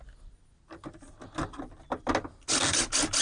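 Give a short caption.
Hand tools tightening the screws of a new door handle: faint ticks.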